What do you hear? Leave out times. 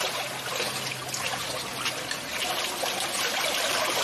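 Water trickling and splashing at a small waterwheel in a stream, a steady running-water sound with many small splashes.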